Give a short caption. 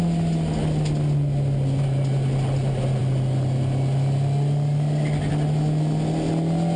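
Race car engine heard from inside the cabin, pulling under load with its pitch slowly climbing.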